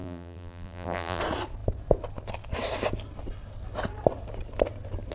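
Close-up chewing of a mouthful of rice and mashed potato eaten by hand, with sharp wet mouth clicks and a few short noisy bursts, over a steady low hum.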